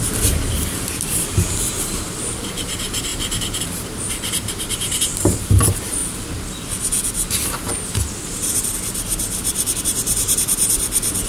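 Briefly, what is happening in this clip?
Graphite pencil scratching on a paper tile in quick, short shading strokes.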